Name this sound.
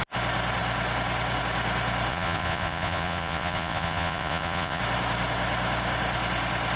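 tractor engine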